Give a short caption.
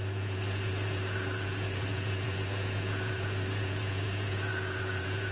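Boxford lathe running steadily, a constant motor and gearing hum as it turns a small pin.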